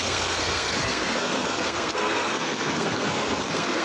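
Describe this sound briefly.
Muddy floodwater rushing down a street that has turned into a torrent, mixed with heavy rain falling; a steady, unbroken water noise.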